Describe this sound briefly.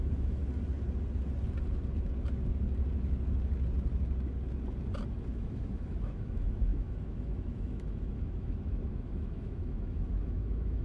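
Steady low rumble of a car's cabin in slow traffic during heavy rain, with rain hissing on the car's body and windshield.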